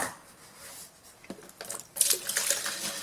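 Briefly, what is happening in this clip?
A few knocks as the chainsaw is handled.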